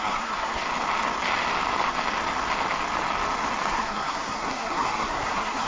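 Steady rolling noise of an e-bike's tyres on packed snow and ice, an even rush with no breaks.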